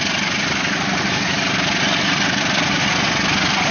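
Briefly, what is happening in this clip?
Diesel-electric locomotive hauling a passenger train.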